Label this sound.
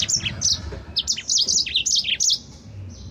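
canary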